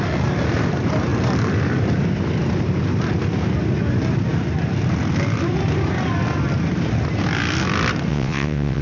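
Many dirt-bike engines running at once in a packed crowd of motorcycles, a loud, dense, continuous rumble.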